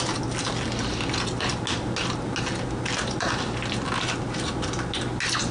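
A metal fork stirring and mashing tuna salad in a small bowl: soft squishing broken by several sharp clicks of the fork against the bowl.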